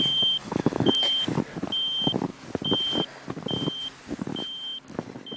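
Backcountry Access Tracker avalanche beacon in search mode beeping with a buried beacon's signal: a high beep about once a second, seven times, at an even pace. Crunching footsteps in snow, louder than the beeps, fall between them.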